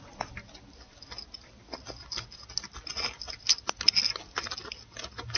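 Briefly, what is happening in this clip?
Guinea pig eating dry food pellets and oats from a dish.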